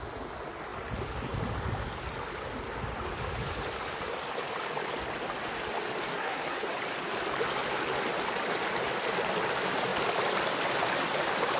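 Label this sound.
stream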